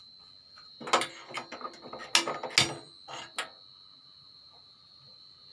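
An aluminium kadai clatters onto the steel burner grate of a gas stove. About a second later come a few sharp clicks from a hand-held spark gas lighter as the burner is lit.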